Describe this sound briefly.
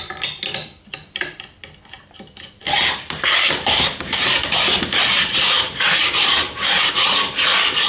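Low-angle bevel-up hand plane, its iron fitted with a steep bevel for an effective cutting angle of about 70 degrees to avoid tear-out on difficult grain, shaving the face of a partially air-dried Atlantic cedar board.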